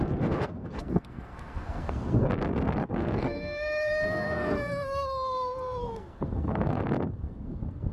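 Wind buffeting the microphone of a camera carried on a moving bicycle, gusting unevenly throughout. In the middle, a single long pitched tone holds for about three seconds and slides down in pitch as it ends.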